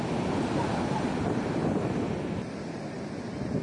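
Sea surf breaking on a sandy beach, a steady roar of waves. About two and a half seconds in it drops a little in level.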